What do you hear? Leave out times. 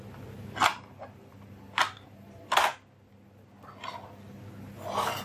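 Plastic toy dump truck being handled, its tipper bed raised and lowered.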